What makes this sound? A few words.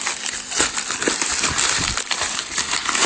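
bubble mailer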